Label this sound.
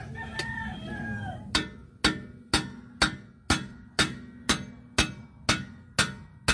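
hammer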